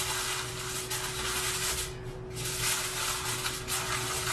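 Aluminium foil crinkling and rustling as it is pressed and crimped by hand over a baking tray, with a short break about two seconds in.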